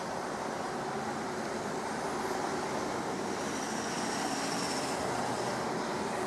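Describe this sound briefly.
Cars, vans and SUVs in a motorcade driving slowly past, with a police motorcycle running alongside: a steady mix of engine and tyre noise.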